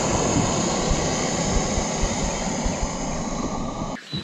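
Gas canister camp stove burning under a pot, a steady hiss that stops abruptly near the end.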